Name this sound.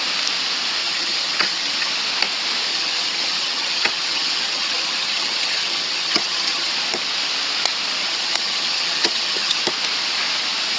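rain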